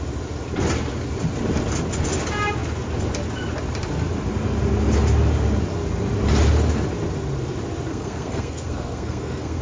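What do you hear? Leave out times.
Inside a 1999 NovaBus RTS transit bus on the move: the engine's pitch rises and falls several times as the bus pulls away and changes speed, with deep rumbles now and then and frequent sharp rattles and clatters from the body and fittings.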